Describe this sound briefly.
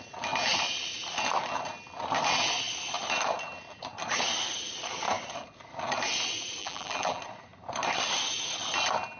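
Plastic toy police motorcycle pushed back and forth by hand across a concrete floor.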